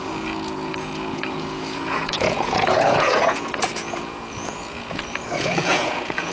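Rottweiler growling low and steadily with a ball in her mouth for about five seconds, with a louder rough burst about two and a half seconds in and scattered clicks.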